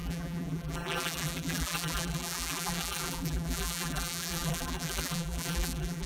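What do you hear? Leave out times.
Plastic sleeve of saltine crackers crinkling in the hands in repeated bursts as crackers are pulled out of it.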